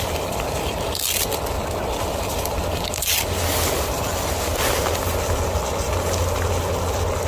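A sheet of dry, crisp nori seaweed torn by hand: two short, sharp rips about two seconds apart, over a steady low background.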